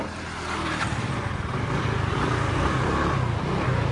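Scooter engine running steadily at low revs, growing louder about a second in, with road noise.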